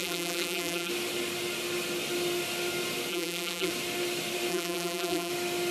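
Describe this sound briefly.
Vacuum cleaner running steadily, a constant motor whine over the rush of suction, as its hose nozzle is worked over a mattress.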